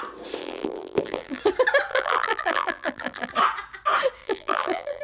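Laughter: a quick run of short giggling bursts lasting about four seconds, cut off abruptly near the end.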